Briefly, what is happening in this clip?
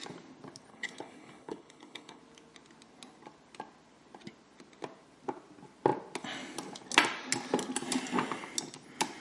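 Hands fitting small screws and plastic parts onto a scale model car's rear suspension.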